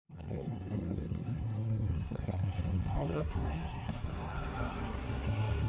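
Bus engine and road noise heard from inside the cabin: a steady low rumble that starts abruptly a moment in.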